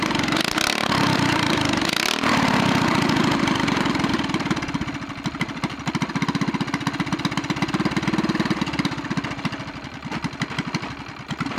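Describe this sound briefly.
Honda GX200-clone single-cylinder four-stroke engine, built with a GX160 head, rod and flywheel, running through a short open exhaust pipe. It runs steadily with several short louder bursts.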